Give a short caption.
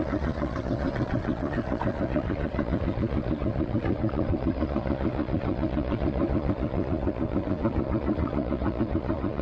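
A small boat's Tianli 1115 single-cylinder diesel engine chugging steadily while underway.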